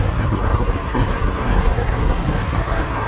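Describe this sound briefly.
Car engine running steadily with a low, even hum.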